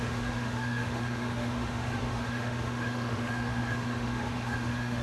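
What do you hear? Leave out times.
A steady, unchanging low machine hum with a faint higher whine above it.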